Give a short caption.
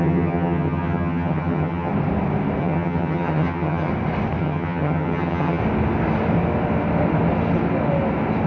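Interior of a VDL Citea LLE city bus under way: engine hum and road and tyre noise, with the engine note shifting up and down as it drives.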